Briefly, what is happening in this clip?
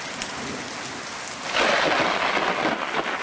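Rain with thunder: steady rain.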